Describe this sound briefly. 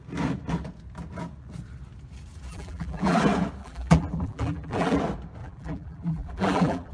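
About five short bursts of rubbing and scraping.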